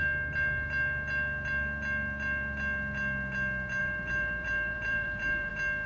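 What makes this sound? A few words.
level crossing bell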